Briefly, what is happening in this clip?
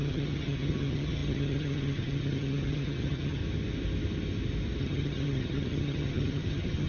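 Steady cabin noise inside an Airbus A320-family airliner in flight: a low, even rumble of the engines and rushing air, with a faint steady hum running through it.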